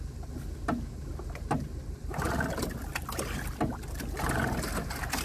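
Outboard motor running just after being pull-started, a steady low rumble with a few sharp clicks. About two seconds in it grows louder and fuller.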